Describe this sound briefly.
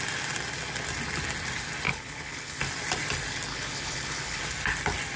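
Kimchi and meat sizzling in a hot nonstick wok as they are stir-fried.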